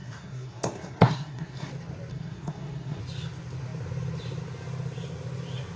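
Two sharp clicks about half a second in, the second the louder, as the satellite receiver's power is switched on. A steady low hum runs underneath, and a few faint high chirps come later.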